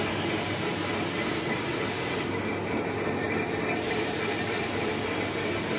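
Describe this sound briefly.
Large engine lathe running steadily while a carbide-insert boring bar cuts the inside of a big spinning steel ring: a continuous drone from the motor and gearing mixed with the hiss of the cut.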